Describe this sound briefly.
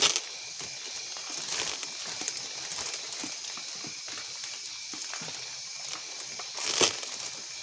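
Dry palm fibre and leaves rustling and crackling as hands work at the flower or fruit stalk of an aren (sugar) palm, with a few sharp snaps, three of them standing out.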